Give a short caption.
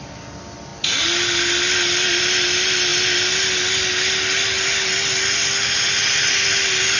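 Handheld powered polishing tool running against a steel mold cavity: a loud, steady hiss with a motor tone.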